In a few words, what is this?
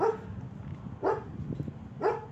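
dog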